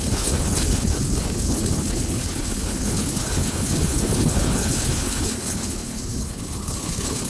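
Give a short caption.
Briggs & Stratton single-cylinder four-stroke kart engine at racing speed, its revs rising and falling through the corners between about 4,000 and 5,200 rpm. Wind rush over the onboard microphone is heard with it.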